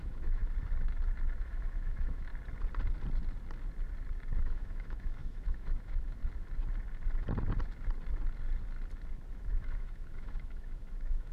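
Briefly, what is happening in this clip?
Mountain bike rolling fast down a gravel track.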